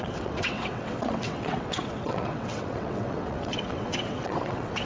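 Tennis ball being struck by racquets and bouncing on a hard court during a baseline rally: a string of sharp pops with footsteps on the court between them. There is a pause of about two seconds before more hits near the end.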